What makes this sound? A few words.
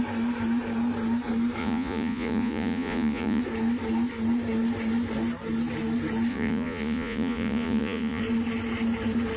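blender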